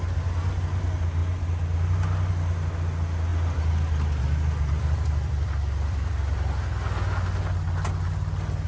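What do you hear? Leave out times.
Willys CJ2A Jeep's four-cylinder flathead engine running at low trail speed, its pitch rising and falling as the throttle changes.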